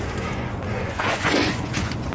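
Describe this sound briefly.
Footsteps walking across wooden boards and gravel, an uneven series of knocks and scuffs.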